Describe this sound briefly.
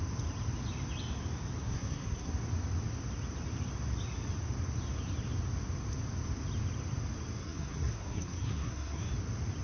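Insects keep up a steady high-pitched drone over a constant low rumble, with scattered short chirps.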